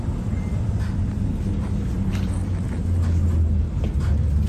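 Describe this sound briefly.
Tyne and Wear Metrocar 4073 heard from inside the car as it runs, a steady low rumble with scattered clicks and rattles.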